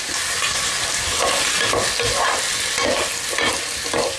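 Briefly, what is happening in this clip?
Diced potatoes, carrots and onion frying in butter and oil in a saucepan, sizzling steadily, while a wooden spoon stirs them with repeated scrapes and knocks against the pan.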